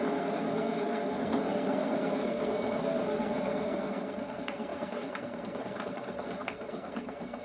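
Stuart model steam engines on a model steam plant running on live steam, a steady mechanical clatter. The sound eases off somewhat from about halfway, with separate clicks standing out.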